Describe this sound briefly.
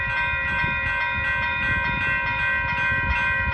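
Railroad crossing warning bells ringing continuously in rapid, evenly repeated strikes, signalling an approaching train.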